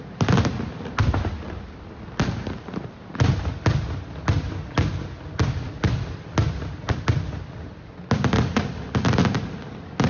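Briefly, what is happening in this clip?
Daytime fireworks.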